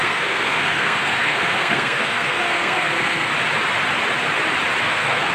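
Heavy rain pouring down, an even, unbroken hiss.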